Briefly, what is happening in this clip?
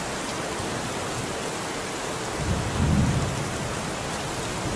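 Steady, soft rain hiss with thunder.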